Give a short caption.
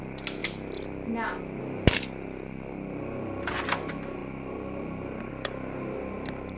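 A key ring with a car key fob set down on a hard countertop.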